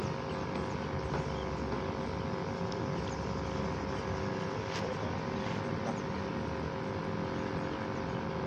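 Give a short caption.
A steady engine drone at an unchanging pitch runs throughout.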